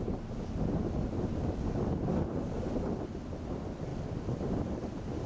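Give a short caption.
Wind buffeting the microphone, a loud, rumbling rush that swells and eases in gusts.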